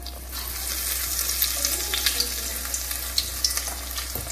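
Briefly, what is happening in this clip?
A panko-breaded asparagus spear frying in hot vegetable oil in a pan.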